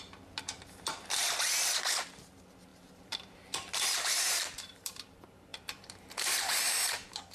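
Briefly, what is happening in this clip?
A cordless power tool spinning out the oil pan bolts of a Honda J30A4 V6 block one after another.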